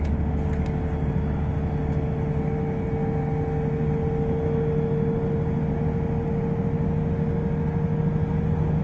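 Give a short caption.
Class 172 diesel multiple unit heard from inside the carriage while under way.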